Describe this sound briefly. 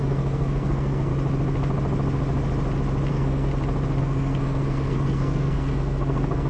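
Helicopter's engine and rotor running steadily, a loud unchanging drone with a strong low hum.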